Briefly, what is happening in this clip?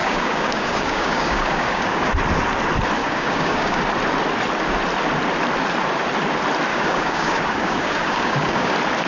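River current running over a rocky riffle: a steady rushing hiss of moving water.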